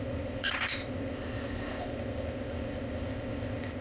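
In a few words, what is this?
teaspoon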